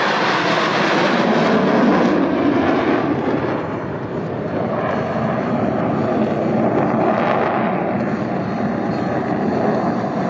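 Jet engine noise from F-16 fighter jets flying past, loud and steady, easing slightly about three and a half seconds in and then building again.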